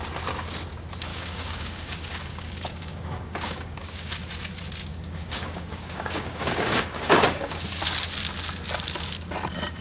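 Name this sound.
plastic bag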